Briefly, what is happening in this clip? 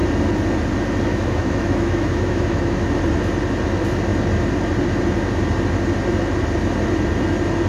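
Steady machine hum and whir, unchanging throughout.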